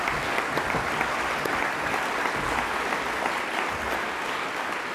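Audience applauding, a dense patter of many hands clapping at a steady level that eases slightly near the end.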